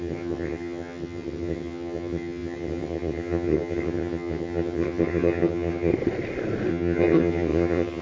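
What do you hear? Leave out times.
H0 model train running along the track, heard from a camera riding on the locomotive: a steady running noise from the motor and wheels on the rails.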